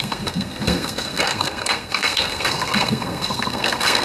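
Water drops of a Kelvin's thunderstorm (Kelvin water dropper) falling through foil rings into pie dishes, making a rapid, irregular pattering and ticking.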